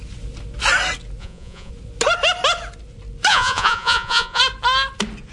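A man laughing heartily. A breathy exhale comes first, then a few short 'ha' syllables, then a long, fast run of laughter, with a click near the end.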